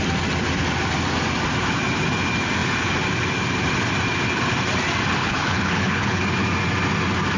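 Yanmar 82 rice combine harvester's engine running steadily under load as it cuts and threshes rice, an even drone with a thin high whine coming in about one and a half seconds in.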